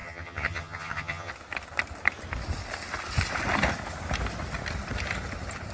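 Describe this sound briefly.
Miniature horse's hooves clip-clopping at a quick, even trot on asphalt while it pulls a two-wheeled cart, with the cart's wheels rolling along.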